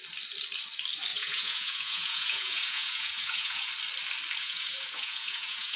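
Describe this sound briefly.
Potato slices sizzling in hot vegetable oil in a frying pan as they are laid in one by one, a steady hiss with small crackles.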